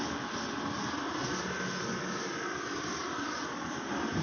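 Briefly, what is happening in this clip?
Compressed-air spray gun hissing steadily as it sprays paint.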